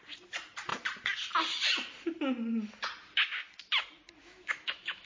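Repeated kisses smacking on a baby's cheek, with short squeals and a falling voice sound between them.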